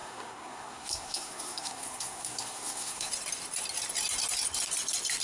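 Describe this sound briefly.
Wire whisk beating an egg in a glass bowl: rapid clicking of the wires against the glass.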